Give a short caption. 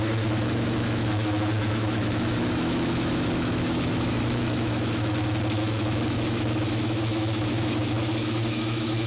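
Steady, even drone of a radio-controlled model aircraft's motor and propeller, heard through its own onboard camera, with a hiss of air noise over it.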